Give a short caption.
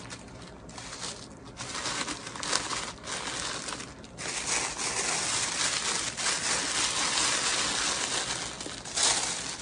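Tissue paper crinkling and rustling as it is folded and pressed down over a gift basket.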